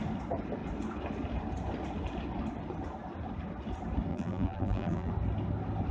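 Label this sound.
motorhome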